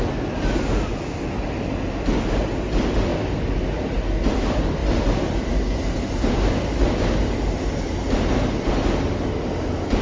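JR E257 series electric multiple unit pulling out of the platform and rolling past at low speed. It gives a steady rumble, with its wheels clacking over the rail joints more and more often in the second half.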